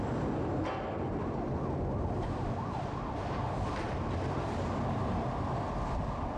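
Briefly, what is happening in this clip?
A siren wailing over a steady low rumble of traffic.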